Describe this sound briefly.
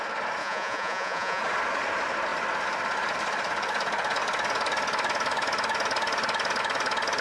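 The diesel engine of a 1965 RCL Routemaster double-decker bus, converted to run on vegetable oil, idling steadily with a fast, even chug.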